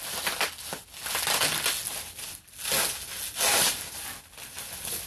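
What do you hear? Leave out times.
Plastic packing wrap rustling and crinkling in irregular bursts as it is handled and pulled apart by hand during unwrapping.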